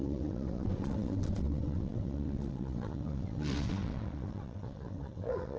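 Chickens clucking in short calls, starting about five seconds in, over a steady low rumble, with a brief burst of noise about three and a half seconds in.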